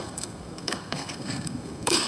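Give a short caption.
Scissors snipping through printed snack packaging in separate short cuts with pauses, together with small handling sounds of the pieces.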